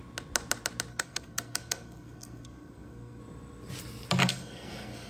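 A quick run of about ten light, sharp clicks or taps over a second and a half, then a short handling bump about four and a half seconds in.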